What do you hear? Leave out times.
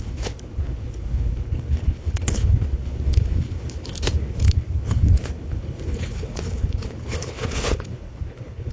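Paper and clear plastic wrapping rustling and crinkling as it is handled and pulled open.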